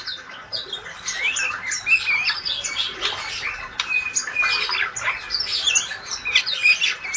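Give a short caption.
Juvenile male white-rumped shama twittering a rapid subsong (ngriwik): a continuous stream of short chirps, squeaks and quick pitch slides.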